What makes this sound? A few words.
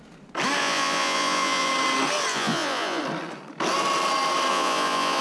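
chainsaw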